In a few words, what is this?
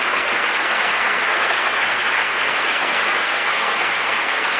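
crowd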